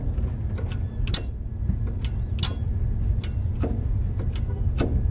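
Hand-operated strut-filler pump being worked to push hydraulic fluid into a dry landing gear strut: sharp clicks at uneven spacing, about one every half second, over a steady low rumble.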